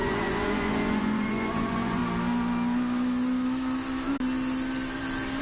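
Saloon race car engine heard from inside the cabin, pulling hard under full acceleration with its note slowly rising. There is a brief break in the note about four seconds in, a gear change, and the engine then pulls on, over steady wind and road hiss.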